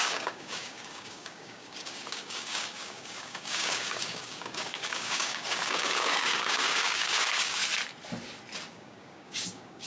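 Tear-away embroidery stabilizer being torn and peeled off the back of machine stitching in several crinkling, rustling pulls, the longest and loudest about five and a half to seven and a half seconds in. A few light clicks follow near the end.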